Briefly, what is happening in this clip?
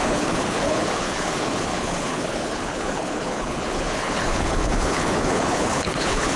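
Ocean surf washing against a rocky islet, a steady rushing wash mixed with wind on the microphone.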